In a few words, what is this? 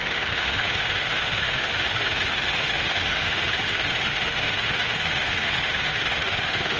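tractor engine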